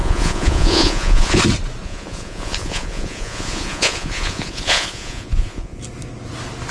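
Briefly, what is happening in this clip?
Someone rummaging through gear and packaged food and setting things down: irregular knocks and clunks, with the crinkle and rustle of plastic and paper packaging.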